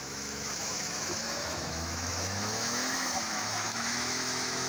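Small petrol hatchback engine (Maruti Suzuki Alto K10) revving under load as the car pushes through deep mud. Its pitch rises about two seconds in and then holds, over a steady high hiss.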